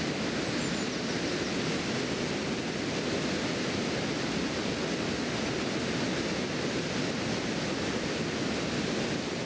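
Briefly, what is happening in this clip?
River water pouring over a stone weir and churning below it: a steady, unbroken rush of water.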